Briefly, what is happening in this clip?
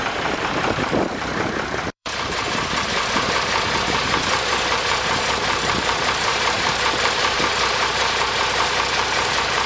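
International DT466 7.6-litre inline-six diesel engine of a 1978 International F2554 dump truck idling steadily.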